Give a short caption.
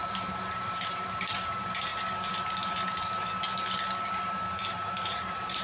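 Aerosol spray-paint can giving about a dozen short, irregular puffs of spray, each a brief hiss. Underneath, a steady high whine and a low hum run throughout.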